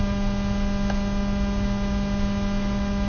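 Steady electrical mains hum picked up by the recording, with a strong low tone and fainter overtones above it, and two faint clicks about half a second and a second in.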